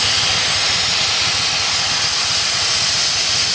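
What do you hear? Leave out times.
Sikorsky S-76 air ambulance helicopter running on the ground with its rotor turning: a steady, loud turbine whine over the rotor noise.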